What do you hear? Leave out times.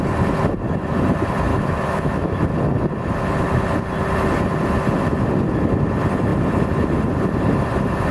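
Mercedes-Benz 2429 truck's diesel engine running steadily, driving the Schwing concrete pump's hydraulics as the boom unfolds. The engine note and a hydraulic hum shift a few times as the load changes.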